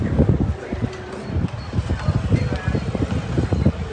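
Wind buffeting the camera's microphone: a rough, gusting low rumble that rises and falls unevenly.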